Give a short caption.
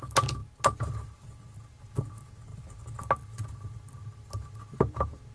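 Irregular clicks and light taps from small parts being handled on a tabletop: wire leads and plug connectors being fitted together by hand, with a low handling rumble underneath.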